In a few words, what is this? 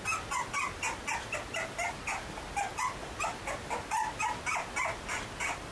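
puppy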